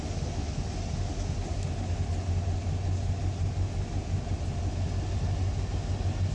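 Diesel locomotive engine running, a steady low rumble that slowly grows louder.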